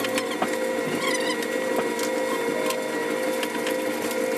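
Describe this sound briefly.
Engine being lifted out of a 2002 Mitsubishi Lancer on a chain engine hoist.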